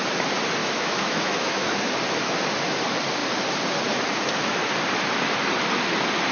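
Mountain stream rushing over rocks in small cascades: a steady, even rush of water that holds the same level throughout.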